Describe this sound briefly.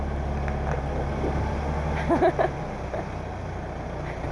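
A steady low machine hum.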